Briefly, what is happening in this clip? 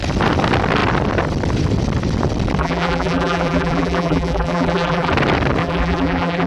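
Ultralight's 16 hp paramotor engine running with heavy wind rush on the microphone as the plane comes in low to land.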